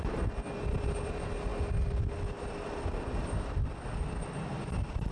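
Jet engines of a twin-engine narrowbody airliner at takeoff power during the takeoff roll and lift-off, heard from across the airfield as a steady rumble and roar.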